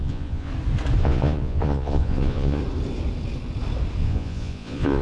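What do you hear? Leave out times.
Mountain bike in motion.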